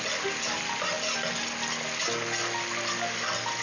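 Curry paste of curry powder, onion and hot pepper sizzling in oil in a pot while a metal spoon stirs and scrapes through it, with a steady fine crackle and light scraping clicks. The oil has separated from the curry, a sign that the curry is almost ready.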